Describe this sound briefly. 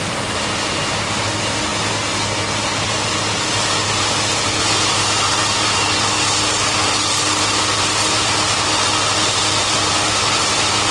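Heavy farm machinery running in the field.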